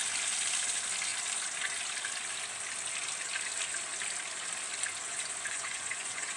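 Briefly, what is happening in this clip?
Whole tilapia frying in hot oil in a wok.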